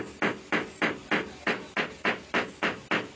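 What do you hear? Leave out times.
A mallet tapping a large floor tile down into its wet mortar bed, bedding it level.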